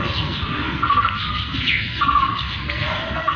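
Birds calling: one bird repeats a short call about once a second, four times, with fainter chirps from other birds around it.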